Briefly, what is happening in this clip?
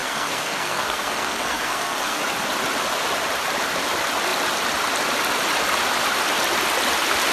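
Rocky creek running steadily over stones and small riffles.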